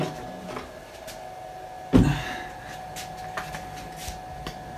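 Hinged plywood front panel of a CNC enclosure being lowered and shutting with one wooden thump about two seconds in, with a few light clicks around it. A faint steady high hum runs underneath.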